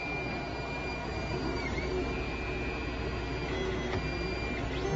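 Creality Ender 3 and Voxelab Aquila S2 3D printers running at the start of a test print. Their stepper motors give a steady high whine that dips and sweeps up and down in pitch as the axes change speed, over a steady fan hum.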